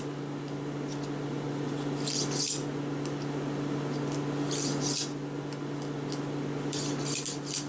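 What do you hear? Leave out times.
Cleaning rod with a cloth patch being pushed and pulled through the chambers of a .22 Magnum revolver cylinder.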